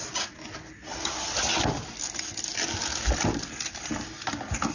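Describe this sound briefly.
Cardboard box flaps and a cardboard insert being handled as a plastic-wrapped flash unit is slid out. The sound is rustling and scraping of cardboard and plastic wrap, with a few sharp knocks.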